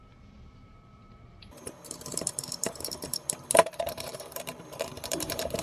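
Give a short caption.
Scattered light clicks and taps.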